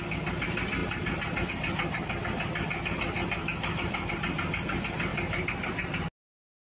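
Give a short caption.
Engine of a small wooden outrigger fishing boat (bangka) running steadily with a fast, even knocking beat.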